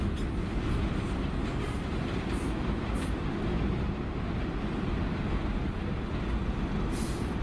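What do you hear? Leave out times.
R142 subway train accelerating out of the station and running past on the outdoor track, its wheels clacking rapidly over the rail joints.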